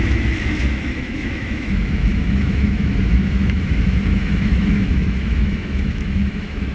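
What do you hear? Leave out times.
Snowmobile engine and track running under way at trail speed, with a steady high whine over the engine note.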